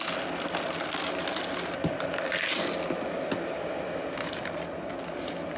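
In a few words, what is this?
plastic bag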